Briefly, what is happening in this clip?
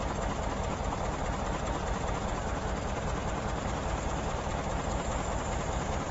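Boom truck's engine running steadily with a fast, even pulse while the crane's hydraulic control levers are being worked.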